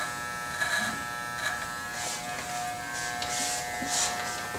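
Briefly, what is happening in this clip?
Corded electric hair clippers running with a steady buzz.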